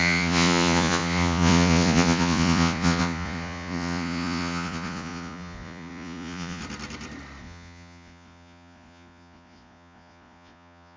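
Race tractor's engine revving up and dropping back about four times as it passes close and pulls away, with a crackle while it is near. The sound fades to faint by about eight seconds in.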